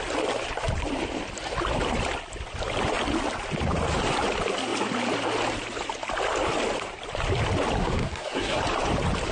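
Shallow water sloshing and splashing around someone wading through it, a swish every second or two.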